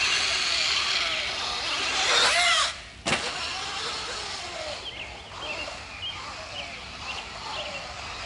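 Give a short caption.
Team Associated B5M electric RC buggy lapping a dirt track. Its electric motor whines, rising and falling in pitch over and over as the buggy accelerates and brakes.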